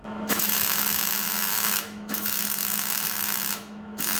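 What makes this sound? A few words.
welder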